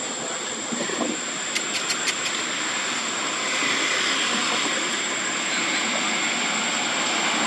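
Steady outdoor hiss with a thin, constant high-pitched whine running through it, four quick sharp clicks about one and a half seconds in, and the hiss growing a little louder about halfway through.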